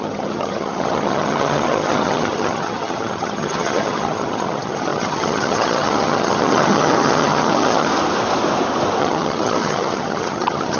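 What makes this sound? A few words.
waves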